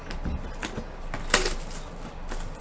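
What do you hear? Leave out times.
A few light, scattered clicks and knocks from objects being handled, over a steady low hum.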